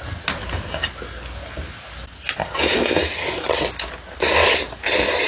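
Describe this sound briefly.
Close-miked eating sounds: a spoonful of spicy webfoot octopus rice taken into the mouth and chewed.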